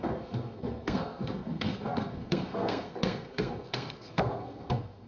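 Footsteps knocking and thudding irregularly on a wooden staircase as people climb it.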